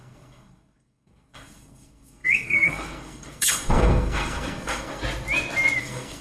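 Golden retriever puppy giving two short, high whines about three seconds apart, with a loud thump of handling between them.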